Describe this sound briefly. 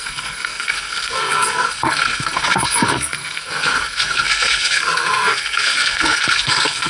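Mountain bike riding down a rough, rocky trail, heard close to the bike: constant rattling with many irregular knocks and clatters as it hits rocks and roots, over a steady hiss.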